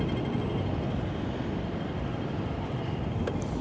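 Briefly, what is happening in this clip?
Bicycle freewheel ratchet clicking rapidly as the bike coasts, over steady street traffic noise.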